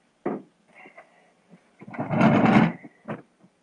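A wooden chair pulled out from a table and sat in: a knock, then about a second of the chair legs scraping, then a short click.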